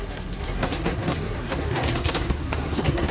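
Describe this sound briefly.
A tag-axle motorhome on the move, heard from inside the cab: a steady low engine and road drone.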